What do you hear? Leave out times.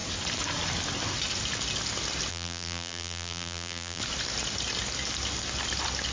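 Starch-coated pork pieces deep-frying in hot oil.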